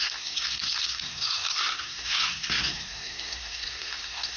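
Mustard seeds popping and crackling in hot oil in a small stainless steel pan with dried red chillies, as urad dal is tipped in at the start. Irregular sharp pops scattered throughout.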